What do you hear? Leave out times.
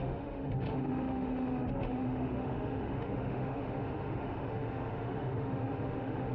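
Steady engine and road noise heard inside the cabin of a Suzuki Wagon R MH23S kei car cruising at an even speed. Its 660 cc three-cylinder engine hums under the tyre noise, with a few short, faint clicks along the way.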